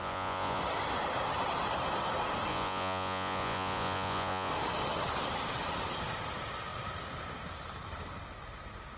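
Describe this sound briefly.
JR Hokkaido 789 series electric train passing at speed.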